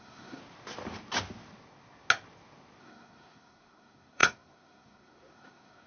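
A few sharp clicks or knocks in a quiet room: a small cluster about half a second in, then two single sharp clicks about two seconds apart.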